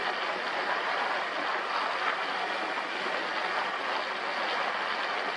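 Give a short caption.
ATV riding at a steady speed: an even, unbroken rush of engine and wind noise with no change in pace.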